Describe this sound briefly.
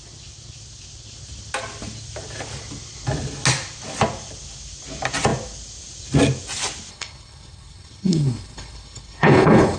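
Lumber being handled on a miter saw table while the saw is off: wooden knocks and short scrapes as a 4x4 post and boards are set down, shifted and marked.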